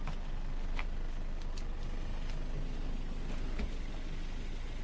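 Car engine idling steadily, with a few light clicks over it.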